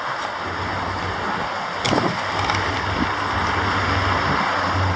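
Wind buffeting the microphone, with a low rumble building slowly underneath. A few short knocks of camera handling come through.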